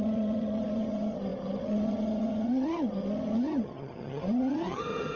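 5-inch FPV quadcopter's four T-motor F40 Pro 2400kv brushless motors and tri-blade props whining as it flies, heard from the onboard camera. The whine holds a steady pitch, then rises and falls in two quick throttle punches about three seconds in, dips, and climbs to a higher pitch that is held near the end.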